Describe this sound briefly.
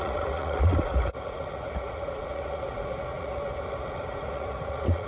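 A 2004 Honda Civic Si's four-cylinder engine idling steadily while coolant is drawn into the radiator, with a few brief low thumps.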